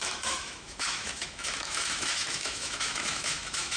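Euro banknotes and a paper envelope being handled: notes slid and flicked into the envelope, a run of short, crisp, irregular paper rustles and flicks.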